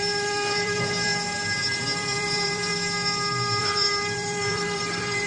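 ARWING V4 CNC router spindle milling an aluminium composite panel: a steady whine made of several tones held together over a rougher cutting noise.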